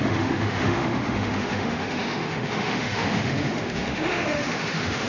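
Model steam tram locomotive running along the track with its wagons in tow: the small electric motor running and the wheels clattering over the rails and turnouts.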